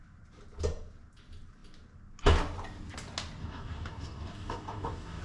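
A few scattered knocks and clatters, then one loud sudden bang about two seconds in, after which a steady low rumble stays up.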